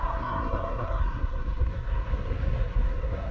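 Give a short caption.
A 3,000-watt electric bike's motor whines, its pitch climbing slowly and steadily as the bike gathers speed. Wind rumbles on the microphone underneath.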